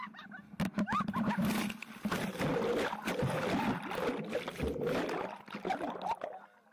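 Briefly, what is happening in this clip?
Seawater splashing and churning over the camera's microphone as a rider is thrown off a towed inflatable into the sea, with short shouts.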